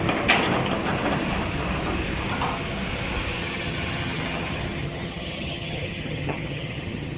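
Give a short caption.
Kobelco SK210HD crawler excavator's diesel engine running steadily as the machine slews over a rock pile.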